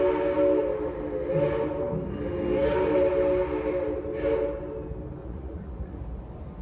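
Bently four-chime steam whistle on Frisco Silver Dollar Line steam locomotive No. 14, sounding one long chord of several tones that swells and eases, with brief rushes of hiss, and dies away about four and a half seconds in.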